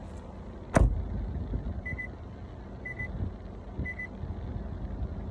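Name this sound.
car door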